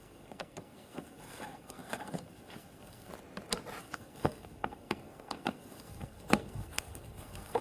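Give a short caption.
A Phillips screwdriver turning out the screws of a car's underbody panel: scattered soft clicks and short scrapes at irregular intervals.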